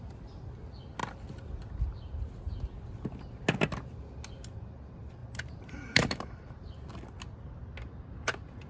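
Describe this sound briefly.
Scattered metal clinks and knocks of tools and steel steering linkage parts being handled on pavement.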